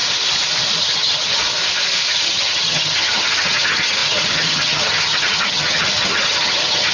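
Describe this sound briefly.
Chicken pieces frying in hot oil in a metal wok.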